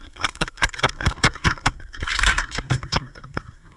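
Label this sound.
underwater camera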